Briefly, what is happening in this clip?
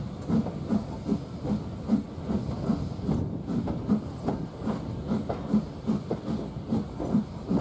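LSWR S15 class 4-6-0 steam locomotive working steadily, heard from a carriage behind it.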